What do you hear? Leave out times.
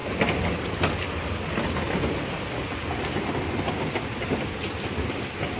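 Heavy rain falling on a city street: a steady hiss with a few sharp taps.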